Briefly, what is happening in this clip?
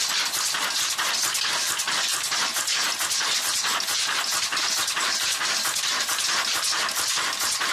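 Old Ruston Hornsby-type stationary diesel engine running steadily, with a fast, even mechanical clatter.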